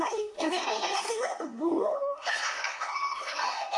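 Several women laughing and chattering.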